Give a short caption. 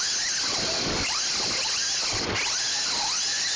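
Traxxas Slash 4x4 RC truck's electric motor and gears whining, the pitch sweeping up and down many times with the throttle as it drives over dirt, over a steady hiss.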